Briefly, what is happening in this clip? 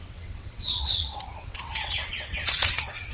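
Several birds calling in the open: a repeated short low note answered by higher chirps and trills, over a thin steady high-pitched tone.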